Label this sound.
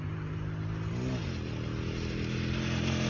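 ATV engine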